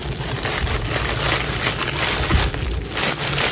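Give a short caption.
Plastic packaging bags and bubble wrap crinkling and rustling in uneven bursts as a parcel is unwrapped.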